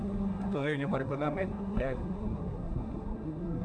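A steady low mechanical hum with wind rumbling on the microphone, under a man's brief speech in the first half.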